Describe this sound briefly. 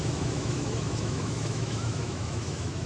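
Steady low rumble of background noise, even and unbroken throughout.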